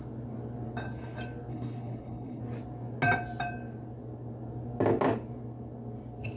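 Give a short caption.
Eggs being beaten by hand in a glass bowl.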